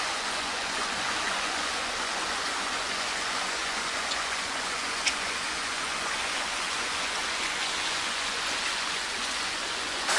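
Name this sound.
floodwater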